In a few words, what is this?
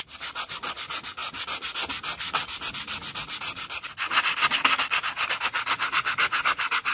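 sandpaper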